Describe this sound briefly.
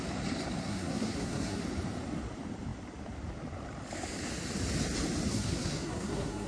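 Black Sea surf breaking on a pebble beach.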